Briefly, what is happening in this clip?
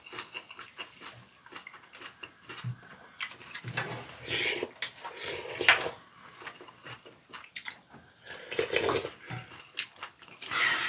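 Eating sounds from fish roe soup: spoons and chopsticks clicking against bowls, chewing, and a few wet slurps of broth.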